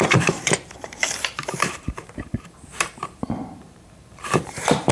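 Tape measure and pencil handled on a cedar board while a hole position is measured and marked: irregular clicks and rattles, loudest in a cluster just after the start and another near the end.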